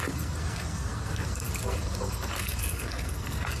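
Light clicking and jingling handling noise over a steady low rumble on a phone microphone carried while walking, with scattered sharp ticks.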